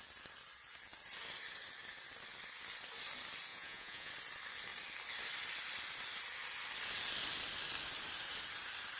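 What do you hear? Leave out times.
Pork chops sizzling in hot oil in a frying pan.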